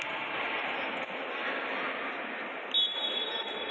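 Spectators shouting and cheering throughout. About three seconds in, a referee's whistle gives one steady, shrill blast that runs on to the end.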